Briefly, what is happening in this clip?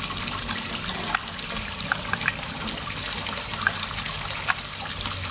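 Steady running water, with scattered light clicks as a bolt is screwed back into the plastic filter cover of an aquarium air pump with a screwdriver.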